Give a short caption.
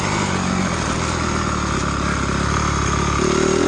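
Honda CRF250R's single-cylinder four-stroke engine being ridden hard, heard from on the bike: the revs climb again and again through the gears and drop sharply each time the throttle is chopped, several times over.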